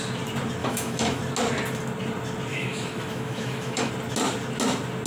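Sharp clicking taps: a few scattered ones, then a steady run of about two a second from around three and a half seconds in, as a paratha is pressed and patted on a hot iron tawa.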